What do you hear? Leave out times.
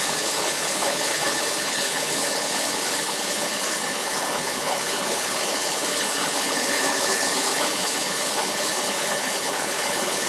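Carpet extraction machine's vacuum running steadily during Rotovac rotary extraction cleaning.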